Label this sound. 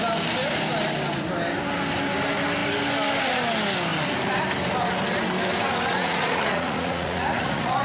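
race cars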